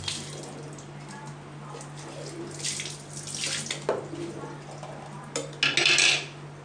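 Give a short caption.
Chicken biryani gravy boiling in an aluminium pot on a stove: a steady bubbling hiss with irregular louder sputters.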